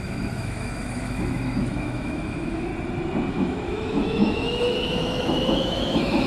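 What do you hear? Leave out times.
Metro train pulling out of an underground station.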